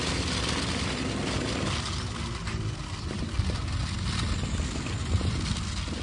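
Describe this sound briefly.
Toy RC rock crawler driving, its small electric gear motors whirring and its rubber tyres rolling on a hard court.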